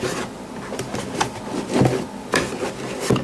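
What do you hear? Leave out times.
Hands rummaging in a cardboard box.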